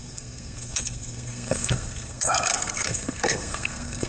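Handling of fishing gear in a kayak: several sharp knocks and metallic clinks, the loudest two close together past the middle, over a steady low hum.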